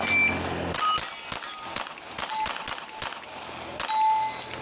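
Shot timer's short high start beep, then a fast string of 9mm pistol shots from a Limcat Custom "Steel Cat" over about three seconds, with steel target plates ringing as they are hit. The last shot, about four seconds in, is followed by a plate's longer ring.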